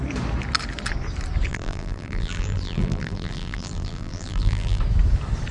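Cats crunching dry kibble from bowls close by: quick, irregular crisp crunches. Birds chirp in the background, and a low rumble gets louder about four seconds in.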